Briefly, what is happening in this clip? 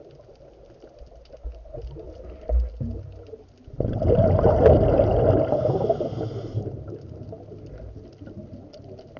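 Scuba diver breathing through a regulator, heard through the underwater camera's housing.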